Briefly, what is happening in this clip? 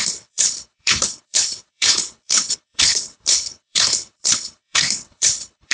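A rotary telephone dial runs back with a fast run of clicks.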